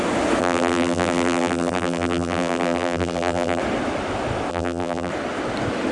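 Surf breaking on a sandy beach: a loud, steady rushing wash of waves.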